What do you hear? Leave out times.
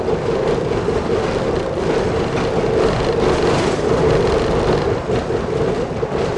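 Nambu Jūkan Railway Kiha 10 rail bus under way: its diesel engine runs steadily with the running noise of the wheels on the track.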